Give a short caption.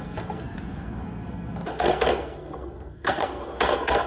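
Hard plastic toy track pieces clicking and clattering irregularly as they are handled.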